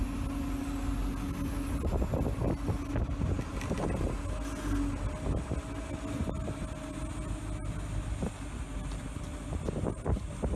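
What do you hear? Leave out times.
Service truck's engine running steadily, a constant hum with a held tone.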